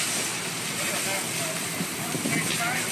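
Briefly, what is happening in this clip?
Steady roar and crackle of a large, fully involved building fire.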